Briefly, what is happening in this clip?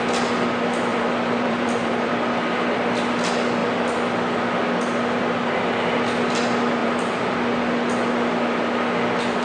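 A steady low hum over an even background rush, with scattered faint clicks and ticks.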